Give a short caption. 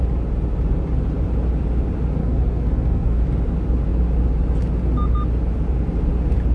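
Steady engine and road rumble inside the cab of a 1-ton refrigerated box truck driving at expressway speed.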